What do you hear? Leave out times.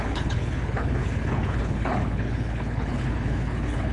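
Narrow-gauge side-dump hopper wagons rolling slowly past behind a BNE 50 diesel shunting locomotive: a steady low engine drone with occasional sharp knocks from the wheels and couplings.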